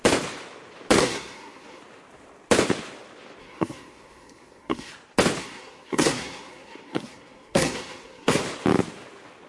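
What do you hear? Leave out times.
A 25-shot, 30 mm fireworks cake firing its shells one after another.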